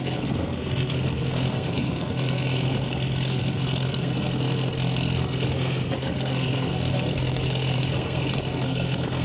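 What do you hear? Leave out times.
A fishing boat's engine running steadily at an even pace, with a strong low hum.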